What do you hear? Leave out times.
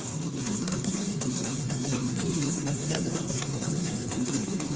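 Racing motorcycle engines on the nearby speedway.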